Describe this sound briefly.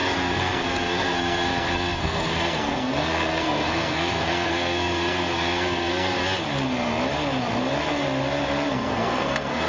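Onboard sound of a kart cross's Honda 500 cc engine at racing speed, the revs rising and falling over and over, with brief dips a few times where the throttle is lifted.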